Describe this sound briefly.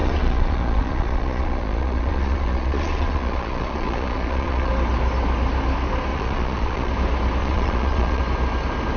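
CMB-43 overhead-line maintenance car rolling slowly along the track, its diesel engine running with a steady low hum and its wheels clicking now and then over the rails.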